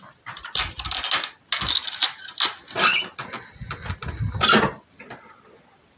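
Clatter of a homemade wooden-framed mesh fish-drying cabinet being handled while its hinged glass lid is lifted open: a run of small knocks, clicks and rubbing that stops about four and a half seconds in.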